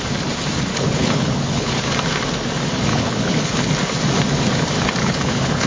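Hurricane-force wind blowing hard, a loud steady rush of wind noise. Near the end a voice rises into a drawn-out call.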